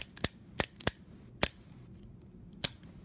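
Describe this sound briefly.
Smith & Wesson Model 36 Chief's Special snub-nose revolver's action being worked, hammer cocked and released.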